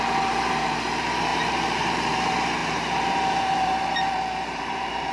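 Massey Ferguson 375 tractor's Perkins four-cylinder diesel engine running steadily under load, pulling a 13-tine cultivator through dry soil.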